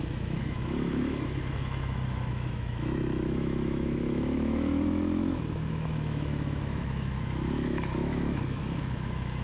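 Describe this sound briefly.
A vehicle engine running under way.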